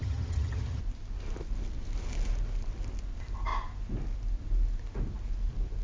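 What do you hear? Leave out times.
Oil-paint brush dabbing and dragging on textured canvas.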